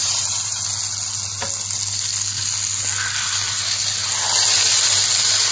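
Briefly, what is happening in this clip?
Hot tadka (oil fried with red chilli powder) sizzling as it is poured from a pan onto the nehari.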